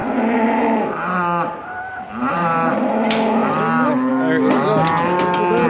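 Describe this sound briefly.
Cattle mooing over and over, several animals calling at once.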